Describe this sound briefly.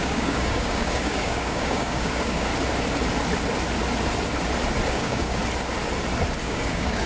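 Small waterfall pouring over a ledge of stacked rocks into a pool: a steady, unbroken rush and splash of falling water.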